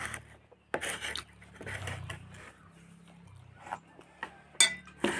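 Metal spoon scraping and clinking on a metal plate while eating, with a few sharp clinks; the one about five seconds in rings briefly.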